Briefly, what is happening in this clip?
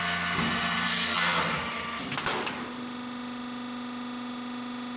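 High-speed automatic wood lathe cutting a spinning wooden blank: two loud stretches of cutting.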